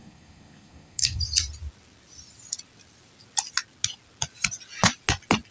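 Hands handling a trading card in a clear plastic holder: a faint rustle, then a quick run of sharp clicks and taps in the second half, about five a second at their loudest.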